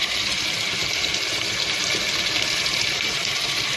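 Chopped tomatoes, peppers and carrots sizzling steadily in a stainless steel pot, with a few faint ticks.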